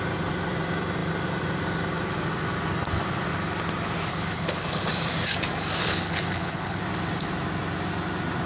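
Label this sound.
cricket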